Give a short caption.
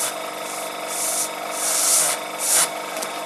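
Airbrush letting out several short bursts of hissing air over the steady hum of its air compressor.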